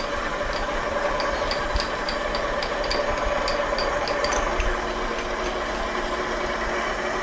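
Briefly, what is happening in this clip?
FP1-type milling machine spindle running steadily with an edge finder in it.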